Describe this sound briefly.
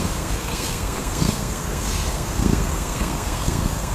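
Domestic cat purring steadily while being stroked: a low, even rumble with soft regular pulses.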